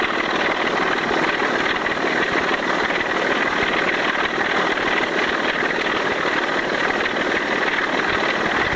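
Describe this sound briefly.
Sulzer 6LDA28 diesel engine of a BR Class 25 locomotive working hard at full power, a loud, steady, unbroken engine sound.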